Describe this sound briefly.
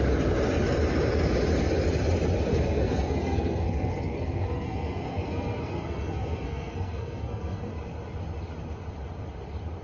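A diesel locomotive passes close by.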